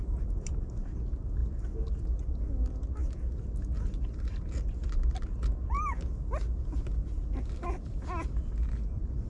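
Young puppies whimpering, with short high-pitched whines about six seconds in and again around eight seconds, over scattered small clicks and a steady low rumble.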